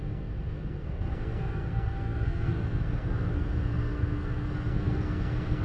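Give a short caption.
Yamaha Vixion R's 155 cc single-cylinder engine running at steady cruising revs under a heavy rumble of riding wind on the microphone.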